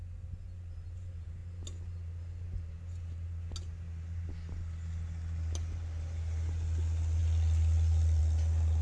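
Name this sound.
vehicle engine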